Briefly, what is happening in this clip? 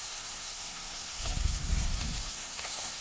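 Sliced tomatoes and onions sizzling in ghee and oil in a pressure-cooker pot, with a steady hiss.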